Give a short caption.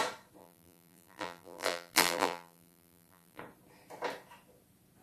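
Small screwdriver working the screw of a plastic toy dollhouse's battery cover: a string of short, irregular clicks and scrapes of metal on plastic.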